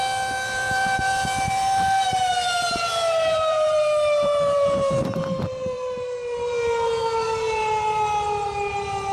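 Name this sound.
tornado siren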